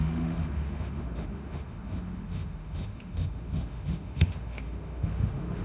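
Large tailor's shears snipping through printed dress fabric in a steady run of short cuts, about three a second, with one sharper snap of the blades about four seconds in; the cutting stops about a second before the end.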